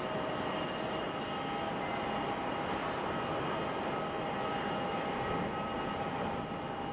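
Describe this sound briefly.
Airbus A350-900 taking off, its two Rolls-Royce Trent XWB turbofans at take-off thrust: a loud, steady rush of jet noise with a high whine held on a few fixed pitches.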